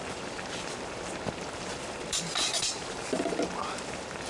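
Pork and kimchi stew simmering and sizzling on a cauldron-lid griddle, a steady hiss. A burst of sharp metal clatter comes a little over two seconds in, followed by a few lighter ringing clinks about a second later.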